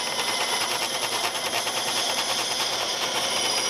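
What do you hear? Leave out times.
Old Sedcon garage door opener motor running with a fast, steady rattle as it turns a wet grindstone through a double cog reduction, while a steel blade is held against the wet stone with a high, steady scraping hiss.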